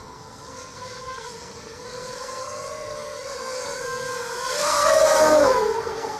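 ZMR250 FPV racing quadcopter's motors and props whining as it flies past, growing louder to a peak about five seconds in, then the pitch drops as it goes by.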